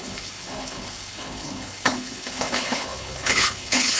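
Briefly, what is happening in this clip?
Chopped garlic sizzling steadily as it deep-fries in plenty of oil in a steel wok over medium heat, turning golden and crisp.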